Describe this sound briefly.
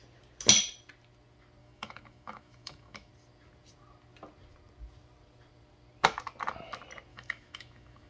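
Irregular metallic clicks and taps as a makeshift hand tool is fitted and worked against the clutch centre of a Honda GL1200 Goldwing engine.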